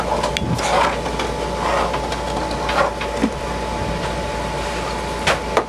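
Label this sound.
vent fitting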